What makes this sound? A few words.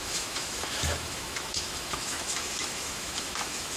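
screwdriver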